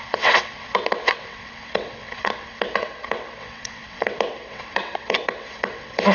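Panasonic RF-562D portable radio's speaker giving shortwave static between stations as the dial is tuned: a faint hiss broken by irregular sharp crackles, several a second, with a few brief chirps.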